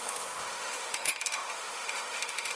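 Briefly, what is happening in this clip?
Hand tools and small metal engine parts clicking, tapping and clinking as parts are fitted to a small engine by hand.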